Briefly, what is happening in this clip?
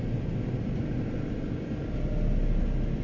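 Low, steady engine and road rumble of a car moving slowly through city traffic, heard from inside the vehicle.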